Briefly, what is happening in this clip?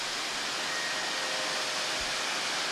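A waterfall's steady rush of falling water.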